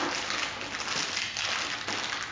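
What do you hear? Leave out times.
Cardboard box and packing being handled: a run of rustling and crinkling with light taps as the box is opened and its contents taken out.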